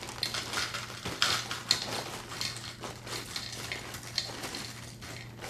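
Special K flakes and clusters being poured from the box's plastic bag liner into a bowl: a continuous irregular pattering rustle of dry cereal landing, thinning towards the end.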